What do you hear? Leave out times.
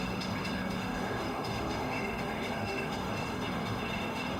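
Railroad grade-crossing warning bell ringing in rapid, even strokes, the signal that a train is approaching.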